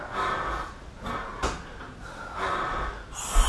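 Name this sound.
breathing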